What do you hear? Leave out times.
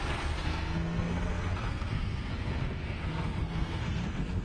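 Freight train boxcars rolling past: a steady low rumble of steel wheels on the rails.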